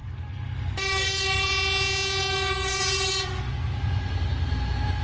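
High-speed electric train passing at speed with a steady low rumble. About half a second in it sounds one long, steady horn blast lasting about two and a half seconds.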